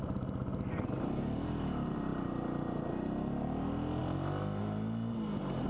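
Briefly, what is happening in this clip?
Benelli TNT 135's small single-cylinder four-stroke engine running as the motorcycle pulls away at low speed, its pitch rising and falling a few times with the throttle.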